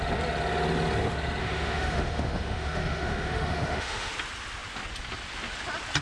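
Small outboard motor on an inflatable dinghy running steadily under way, with wind on the microphone. About four seconds in it cuts off suddenly, leaving wind and small waves on a beach, with one sharp click near the end.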